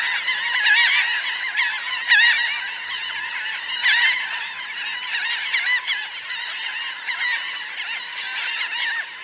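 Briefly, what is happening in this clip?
A large flock of laughing gulls calling close up: a dense, continuous chorus of many overlapping cries.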